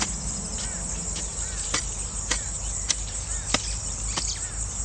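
A hand hoe chopping into loose red soil in quick, regular strokes, about two every second as subsoil is dug out of a planting hole. Underneath is a steady high insect drone.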